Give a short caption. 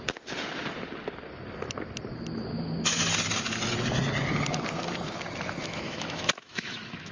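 Fireworks artillery shells fired from a mortar tube: a few sharp bangs from launches and bursts.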